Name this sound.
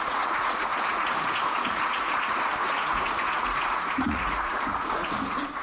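applause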